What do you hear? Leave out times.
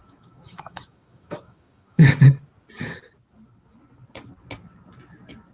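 Scattered light clicks and knocks of handling at a desk.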